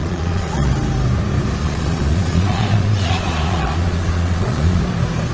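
Engines of extreme-trial 4x4 buggies running as they climb a steep, loose rocky slope, a steady low-pitched sound, with a short burst of hissing noise about three seconds in.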